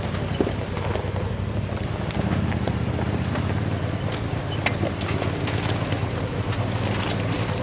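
Polaris RZR side-by-side's engine running steadily on the move, with wind on the microphone and scattered sharp clicks and knocks.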